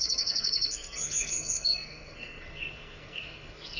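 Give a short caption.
Songbirds singing.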